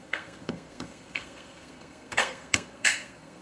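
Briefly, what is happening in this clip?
Light clicks and taps of small tools and phone parts being handled during a smartphone teardown.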